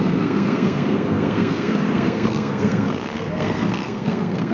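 Several racing quad ATV engines running and revving together in an indoor arena, over crowd chatter.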